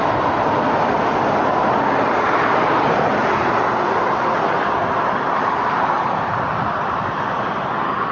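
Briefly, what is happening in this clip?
Jet engines of a Boeing 737-800, CFM56 turbofans, running at taxi power as the airliner taxis and turns onto the runway.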